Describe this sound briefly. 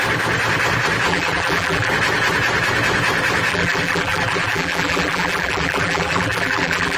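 Old multi-blade vertical frame saw (gang saw) cutting through a log: a steady, rapid rasping of the blades' up-and-down strokes in the wood.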